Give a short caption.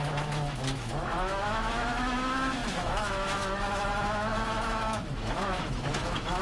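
Honda Civic Type-R rally car's four-cylinder engine heard from inside the cabin at full speed, the revs climbing and dropping several times as it shifts and lifts. Tyres run on loose gravel, with stones clicking against the car.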